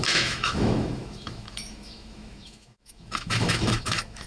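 Kitchen knife slicing an onion on a chopping board: a quick run of knocks and light clinks in the first second, then a short break and another run about three seconds in.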